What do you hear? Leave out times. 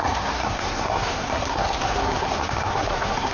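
Pot of chilli simmering: thick sauce bubbling steadily with many small pops, over a low steady hum.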